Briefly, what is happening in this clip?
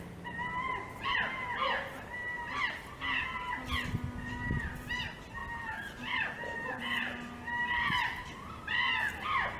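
Birds calling over and over, many short arched calls overlapping one another.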